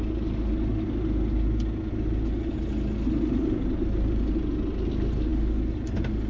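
John Deere 5070M tractor's four-cylinder diesel engine running steadily at low revs, about 1100 rpm, heard from inside the cab while it pulls a sprayer slowly across a field.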